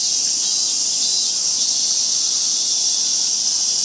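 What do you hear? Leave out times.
A steady chorus of cicadas: a continuous high-pitched drone with no breaks.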